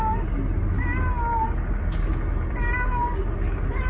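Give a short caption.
A cat's territorial yowling in a standoff between two cats.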